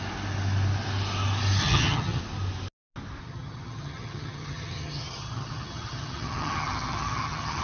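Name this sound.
train horn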